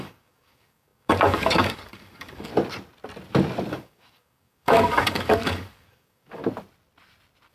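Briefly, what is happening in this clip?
Wood being cut and broken: branches and saplings cracking and snapping in about nine short bursts of sharp knocks, with quiet gaps between.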